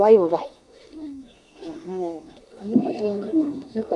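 A dove cooing with a few low, soft calls, under faint voices; a woman's voice trails off in the first moment.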